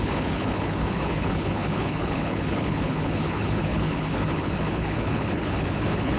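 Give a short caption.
Combine harvester running steadily while cutting a crop: a continuous engine drone mixed with the noise of the header reel and cutter bar working through the stalks.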